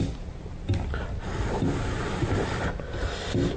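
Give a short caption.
A man eating with his hands.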